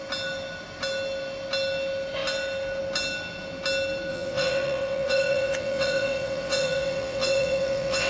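Saxon IV K class narrow-gauge steam locomotive working steadily toward the camera, its exhaust chuffing in an even rhythm of about three beats every two seconds. A steady high tone runs underneath throughout.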